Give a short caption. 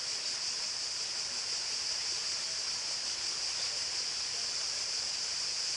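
Flowing water rushing steadily and evenly, a bright, unbroken hiss with no pauses or changes.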